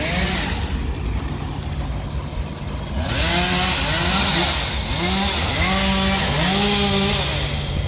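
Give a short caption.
A chainsaw revving up and down in several separate bursts of cutting, over the steady low running of a truck engine.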